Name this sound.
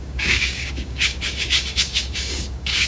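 paintbrush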